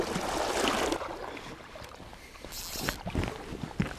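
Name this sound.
wading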